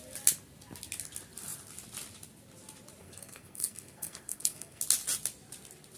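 Plastic courier mailer bag being peeled and torn open by hand: faint crinkling and sharp crackles of the plastic, one sharp crackle about half a second in and a cluster around four and a half seconds in.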